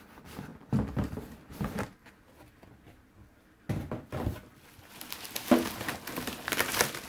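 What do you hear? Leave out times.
Packaging being unwrapped and handled, crinkling and tearing in irregular bursts with a few knocks.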